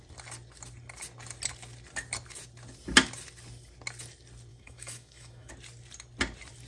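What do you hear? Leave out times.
Scattered light metal clicks and clinks from a socket extension being turned by hand in a spark plug well as a loosened spark plug is unthreaded, over a low steady hum.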